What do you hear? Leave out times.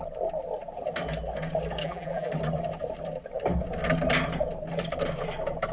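Muffled underwater noise picked up by a camera in a submerged housing in a swimming pool: scuba divers' exhaust bubbles, with a few sharp knocks and louder bursts of bubbling.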